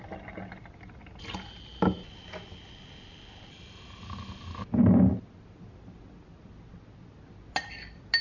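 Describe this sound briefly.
Almond milk poured from a carton into a glass jar, with a steady high ring as the glass fills.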